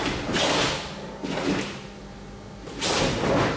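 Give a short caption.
Karate techniques from a solo kata: sharp swishes and snaps of the cotton gi as punches, blocks and turns are thrown, with bare feet stepping on foam mats. About a dozen short sounds come at irregular intervals.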